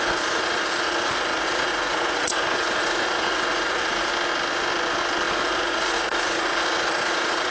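Film projector running with a steady mechanical whir, with a small click near the start and a sharper, louder click about two and a half seconds in.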